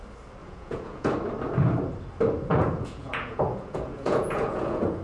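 A pool shot on a billiard table: the cue strikes the cue ball about a second in, followed by a string of about ten sharp knocks and thuds as the balls hit each other and the cushions.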